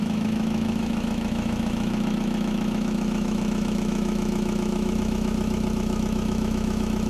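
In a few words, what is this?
boat engine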